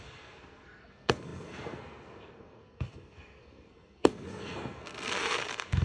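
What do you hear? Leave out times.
Aerial fireworks bursting.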